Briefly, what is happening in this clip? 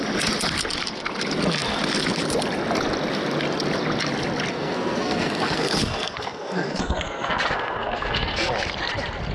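Fast river water rushing and sloshing against shore rocks, with irregular splashes and knocks as a large Arctic char is handled in a landing net in the shallows.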